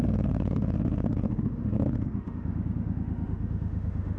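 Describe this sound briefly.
Triumph Scrambler 1200 XC's parallel-twin engine running under way in city traffic.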